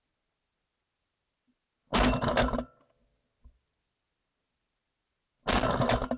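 Shotgun blasts at incoming geese in two volleys, about two seconds in and again about five and a half seconds in, each holding a couple of shots close together.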